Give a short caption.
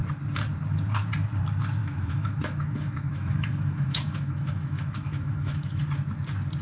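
Close-up chewing and crunching of raw cabbage, lettuce and papaya salad.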